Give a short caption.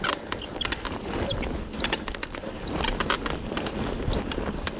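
Cannondale Scalpel mountain bike with a Lefty fork, rattling, clattering and squeaking as it is ridden down a bumpy trail, with tyres running over dirt. The constant squeaks are those of a bike that is in need of sorting out.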